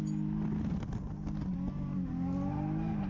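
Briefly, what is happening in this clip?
2003 Infiniti G35's 3.5-litre V6 heard from inside the cabin, its revs rising and falling again and again as the car drifts, with the tyres squealing.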